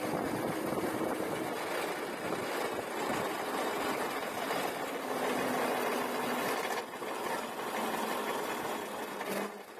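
Razor Ground Force electric go-kart driving along an asphalt street: rough road and wind noise on the microphone with a faint motor hum, fading out near the end.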